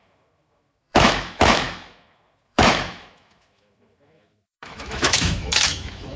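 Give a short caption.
Handgun fire during practical shooting stages.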